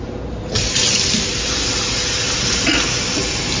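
Kitchen faucet running into a stainless steel sink: a steady rush of water that pauses at the start and comes back on just under a second in.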